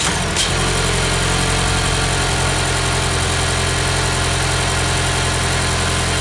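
A 2016 Mazda CX-5's engine being started on a freshly installed battery: the starter cranks briefly, the engine catches about half a second in and settles into a steady idle.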